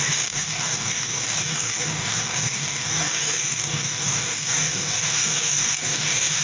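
Chopped dheki shak (fiddlehead fern greens) sizzling with a steady hiss in a hot kadai as a spatula turns them, with a steady low hum underneath.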